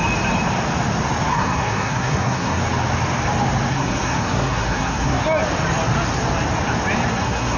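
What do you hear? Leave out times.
Steady road traffic noise with distant voices, broken by a few sharp knocks.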